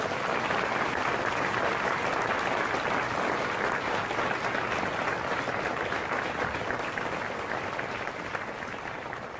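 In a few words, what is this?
audience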